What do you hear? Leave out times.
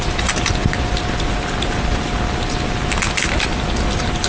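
Richardson's ground squirrel biting and chewing a crisp lettuce leaf: faint, scattered crunches.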